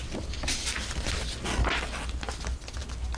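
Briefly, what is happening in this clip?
Rustling and crinkling from hands handling something close to the microphone.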